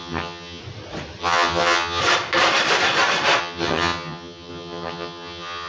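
A mason's hand tool scraping and rubbing on mortar or render in a quick run of rough strokes, from about a second in until about three and a half seconds in.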